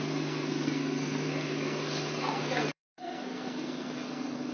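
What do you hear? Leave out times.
Indistinct voices over a steady low mechanical hum.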